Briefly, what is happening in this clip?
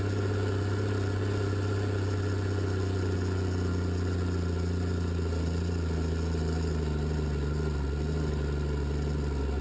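Cat 627 scraper's diesel engine running under load, heard from inside the cab.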